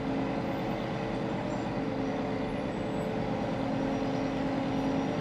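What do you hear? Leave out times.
Heavy machinery running steadily: a continuous engine drone with a low, even hum.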